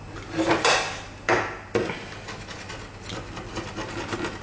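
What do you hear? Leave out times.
Back edge of a butter knife scraping paint off a hard green plastic toy part.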